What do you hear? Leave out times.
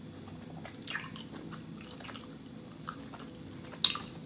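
Close-up eating sounds: quiet chewing and mouth noises with small clicks, as a lemon wedge is squeezed over a plate of food.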